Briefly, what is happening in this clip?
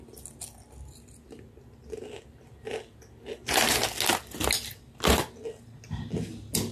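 A child chewing and crunching spicy Piattos potato crisps in irregular bites, with the foil chip bag rustling as he takes more chips.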